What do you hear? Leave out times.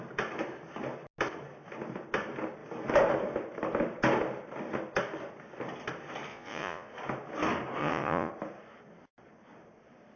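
Sewer inspection camera and its push cable being worked through a drain pipe.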